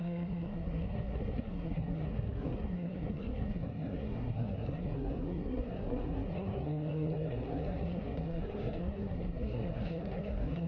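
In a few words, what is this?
car engine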